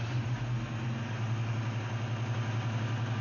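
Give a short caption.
A 1989 Mustang GT's 5.0 L V8 being started right after BBK equal-length headers were fitted. The starter cranks briefly.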